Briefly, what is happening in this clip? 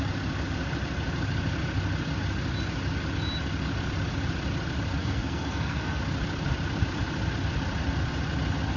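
A vehicle engine running, a low steady rumble that grows slowly louder.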